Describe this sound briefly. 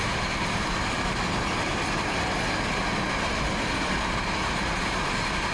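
Freight train passing through a station.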